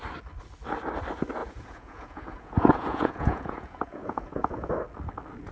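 A dog's food bowl is set down on a rug with handling rustle, then a few thumps and clatter about halfway through, followed by scattered light clicks as the dog noses into the bowl of food.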